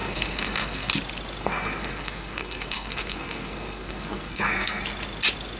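Small metallic clicks and rattles of a laminated steel padlock being worked in the hands with a thin pick, the tool and shackle knocking against the lock body. Irregular clicks with a short lull about two-thirds of the way through and the sharpest click near the end.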